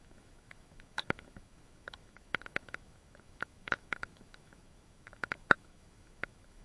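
Irregular small clicks and taps, handling noise as hands work fishing line and tackle free from a large bass held close to the camera. The sharpest click comes near the end.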